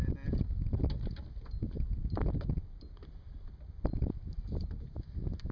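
Wind buffeting the microphone, a heavy, uneven low rumble, with a few faint snatches of voices.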